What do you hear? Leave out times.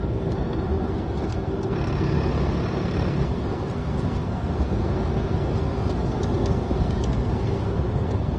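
Steady drone of a semi truck's engine and road noise heard inside the cab at highway speed.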